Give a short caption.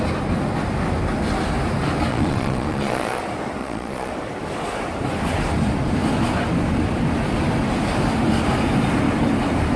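Autorack freight cars rolling past: a heavy, continuous rumble of steel wheels on rail that swells and eases as the cars go by, with clatter at the rail joints.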